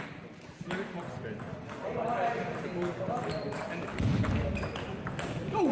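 Table tennis ball clicking off bats and table: a couple of sharp clicks early, a loud thud about four seconds in, then quicker rally hits near the end. Murmured voices in the hall behind.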